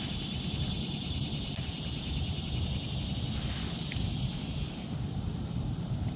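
Steady insect chorus with a low rumble underneath, broken once by a sharp click a little under two seconds in.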